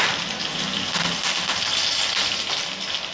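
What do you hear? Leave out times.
Crushed garlic and curry leaves frying in hot oil in a pan: a steady sizzle with scattered crackling pops.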